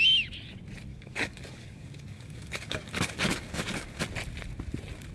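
Black storks fighting on a stick nest: one high, arched call near the start, then the rustle and flapping of wings with sharp cracks of sticks and knocks, thickest about two and a half seconds in.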